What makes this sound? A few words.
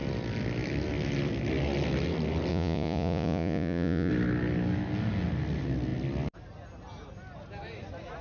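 motorcycle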